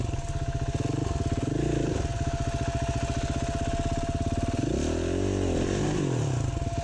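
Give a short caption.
KTM EXC-F four-stroke single-cylinder dirt bike engine under throttle on a trail ride.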